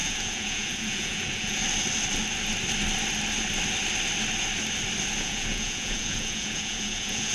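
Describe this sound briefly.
Monotype XV iceboat sailing at speed: a steady hiss and rumble of its runners on the ice, mixed with wind on the microphone, with a steady high whine running through the noise.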